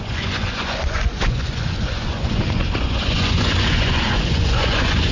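Mountain bike riding down a leaf-covered dirt trail: tyres rolling through dry leaves and dirt with a hiss that grows louder about halfway through, over a low rumble of wind on the microphone. Two sharp knocks about a second in as the bike hits bumps.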